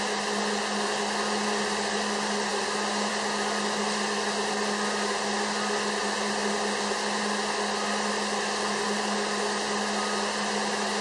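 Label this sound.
machine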